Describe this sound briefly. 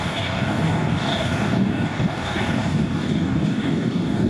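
Komatsu D60P crawler bulldozer working under load: its diesel engine running steadily while the steel tracks clank and squeal as it shoves dirt with the blade.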